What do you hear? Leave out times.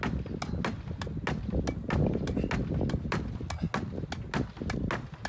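Tennis ball hit again and again against a tennis backboard in a continuous forehand rally.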